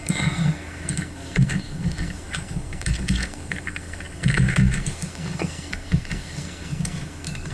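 Irregular clicking and tapping of a computer keyboard and mouse, with a louder cluster of clicks about halfway through, over a steady low hum.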